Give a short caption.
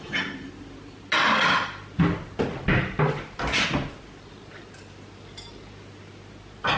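Ceramic plates and dishes clattering and clinking in bursts as they are stacked into kitchen drawers and cupboards.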